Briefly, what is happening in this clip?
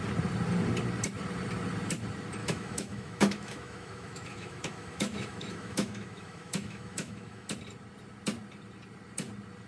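Steel tractor gearbox shaft being knocked down by hand against a bench vise to seat its bearing.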